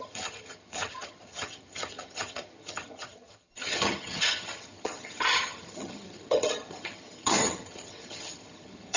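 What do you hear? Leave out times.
Kitchen knife chopping onion on a wooden cutting board.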